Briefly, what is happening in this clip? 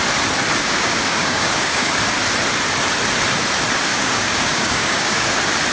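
Whitewater of a mountain creek rushing over rock ledges: a steady, unbroken rush of water with no change in level.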